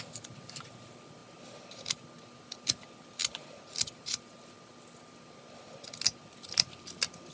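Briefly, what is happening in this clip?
Whittling knife paring small chips from a wooden carving: quiet, irregular clicks and snicks of the blade cutting through the wood.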